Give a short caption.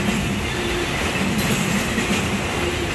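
Autorack freight cars rolling past at close range.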